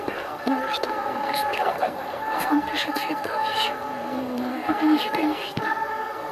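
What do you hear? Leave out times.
Russian hounds giving tongue on a hare's trail, heard at a distance as a series of long, drawn-out howling notes, one after another.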